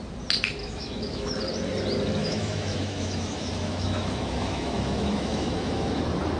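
Low, steady rumble of distant traffic that swells after a second or so and eases near the end, with small birds chirping over it in the first half. One sharp click about half a second in.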